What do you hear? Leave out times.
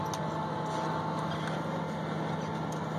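Tractor engine running steadily under load while pulling a planter, heard from inside the cab as a constant drone with a steady whine on top.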